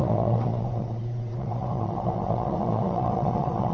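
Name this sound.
potter's wheel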